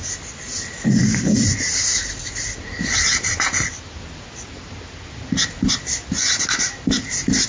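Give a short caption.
Felt-tip marker writing on a whiteboard, faint. There is a soft stretch of strokes early on.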